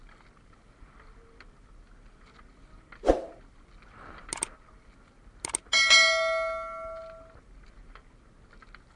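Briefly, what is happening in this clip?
Water lapping around a small wooden outrigger canoe.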